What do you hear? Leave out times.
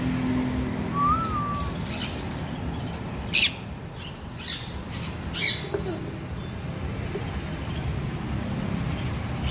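Parrots calling in an aviary.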